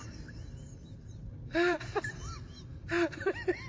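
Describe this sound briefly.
Dachshund giving short whining howls that rise and fall in pitch.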